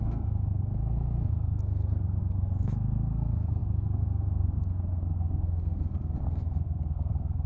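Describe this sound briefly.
Scooter ridden slowly over a rough dirt-and-gravel track: a steady low engine and road rumble with scattered clicks and scrapes from loose stones under the tyres.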